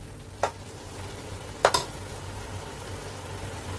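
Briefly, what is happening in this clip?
A metal spoon scraping and clinking against the plate and the metal pot while stirring minced beef, tomato paste and spices that sizzle in the pot.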